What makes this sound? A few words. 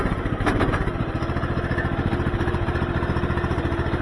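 sawmill engine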